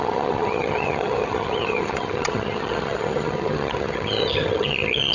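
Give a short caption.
Small birds calling over a faint outdoor ambience.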